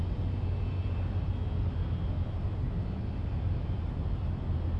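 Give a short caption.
Jet airliner engines at low taxi thrust.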